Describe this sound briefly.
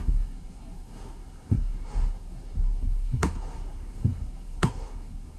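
Computer keyboard keystrokes and mouse clicks: irregular taps, some with a soft thump, as copy-and-paste shortcuts are pressed to duplicate elements.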